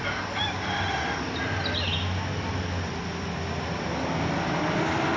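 Roadside ambience at a truck crash site: a vehicle engine running with a steady low hum, and faint voices, growing a little louder near the end.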